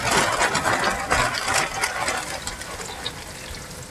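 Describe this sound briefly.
Cornmeal-coated squash slices frying in hot oil in a skillet, with a steady sizzle. Several louder bursts come as more slices are shaken in from a plastic bag, with the bag crinkling.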